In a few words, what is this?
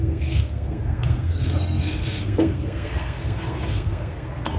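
vegetable peeler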